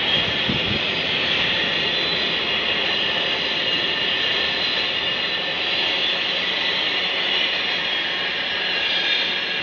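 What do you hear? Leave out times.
Container freight train's wagons rolling past steadily.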